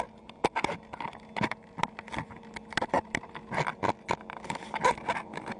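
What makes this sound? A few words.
camera handling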